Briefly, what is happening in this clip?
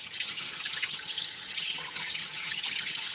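Kitchen tap running onto raw chicken pieces held under the stream, water splashing into the sink as they are rinsed.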